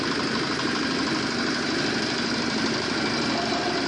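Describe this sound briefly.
Small single-cylinder diesel engine running steadily, driving an areca-nut splitting machine through belts and pulleys.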